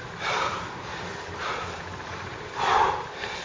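Heavy breathing of a person exerting hard: forceful breaths about once a second, louder near the end.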